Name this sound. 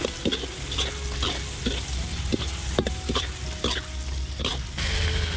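wok stirring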